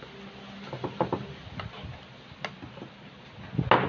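Plastic rice paddle pressing and smoothing sticky rice in a glass baking dish: scattered soft taps and scrapes, with one louder stroke near the end.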